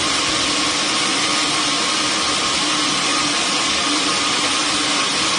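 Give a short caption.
Band sawmill running steadily, its motor and spinning band blade making a constant mechanical hum and hiss.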